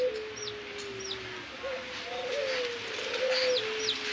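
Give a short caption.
A group of domestic chicks peeping constantly in rapid, high, falling chirps.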